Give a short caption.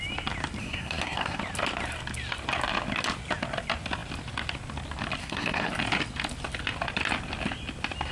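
Two whippets mouthing and batting a plastic hamster-ball toy across concrete.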